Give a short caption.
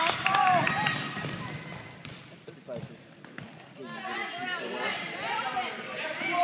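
A basketball bouncing again and again on a hardwood gym floor as it is dribbled, with a steady mix of shouting and talking voices from players and spectators around it.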